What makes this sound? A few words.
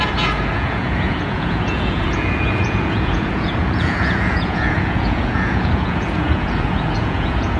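crow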